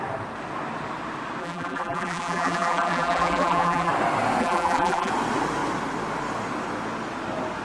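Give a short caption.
Road traffic noise: a vehicle passing.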